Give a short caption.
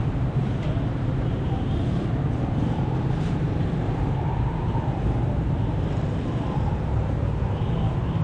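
Steady low rumble with a hiss over it from a jalebi frying station, where coiled batter fries in a wide pan of hot oil over a burner, with a few light ticks of utensils.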